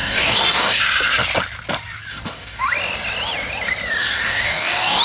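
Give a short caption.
Losi Baja Rey RC trophy truck's brushless motor on a 3S LiPo whining as it is throttled.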